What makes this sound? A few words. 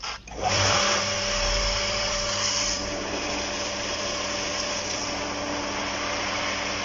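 water pump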